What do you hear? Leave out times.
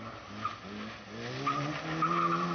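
Suzuki Swift hatchback's engine revving up and dropping back again and again as it is driven hard through a tight slalom.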